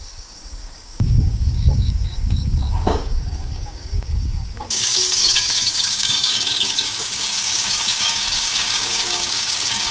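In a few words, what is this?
frying food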